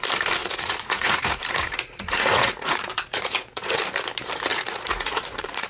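Plastic soft-bait package crinkling as it is torn open by hand, loudest for a moment about two seconds in.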